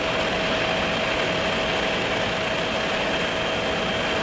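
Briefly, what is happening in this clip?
Aircraft in flight.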